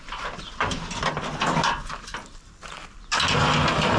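A corrugated sheet-metal cover dragged and scraped across dirt as it is pulled off a pit in the ground. Light scraping and a sharp knock about one and a half seconds in, then a loud grating scrape from about three seconds in.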